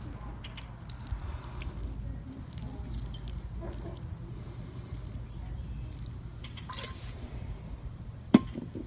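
Blue fondue fuel squeezed from a plastic bottle onto wood pellets: faint squishing and dripping with scattered small clicks, and one sharp click near the end.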